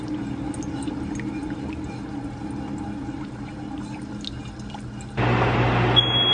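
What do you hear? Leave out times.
Sugar melting in a saucepan as it is stirred with a spatula, with faint crackles over a low hum.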